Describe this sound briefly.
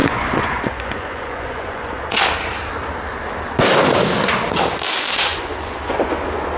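Homemade 32-shot fireworks cake going off: a few small pops.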